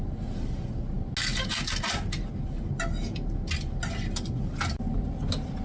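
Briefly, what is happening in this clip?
Chef's knife chopping green onions on a wooden cutting board: sharp knocks.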